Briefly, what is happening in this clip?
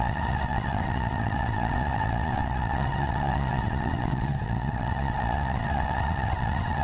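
Motorcycle engines idling close by with a steady hum.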